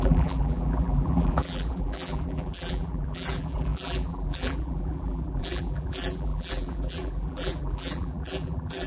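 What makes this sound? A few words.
ratchet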